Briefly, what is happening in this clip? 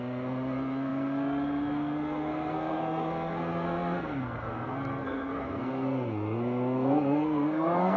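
Kawasaki ZX-6R inline-four engine heard from the rider's seat, pulling with slowly rising revs.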